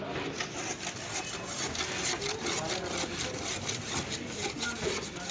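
A small hand tool scraping along the plastic edge of a car headlight in rapid, irregular strokes.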